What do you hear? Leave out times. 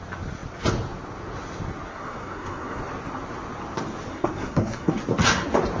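Door being handled: a few sharp knocks and clicks.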